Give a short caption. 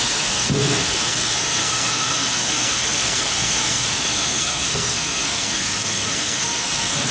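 Band sawmill running through a log: a steady, loud hissing saw noise.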